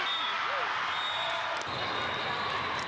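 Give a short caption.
Volleyball rally in a large, busy hall: a few sharp ball hits over the steady hum of many voices, with short high squeaks of court shoes.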